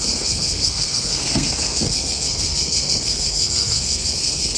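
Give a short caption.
Insects chirring: a steady, high, fast-pulsing drone.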